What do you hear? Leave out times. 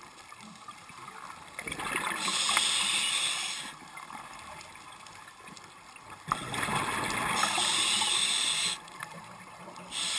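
Scuba diver breathing through a regulator underwater.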